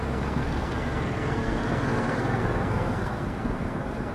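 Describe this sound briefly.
Street traffic passing, a continuous noise of vehicles.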